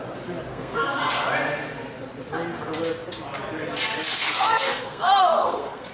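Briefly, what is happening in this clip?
Steel rapier and dagger blades clinking against each other in a sword-fighting exchange, a few short metallic clicks, with voices around them.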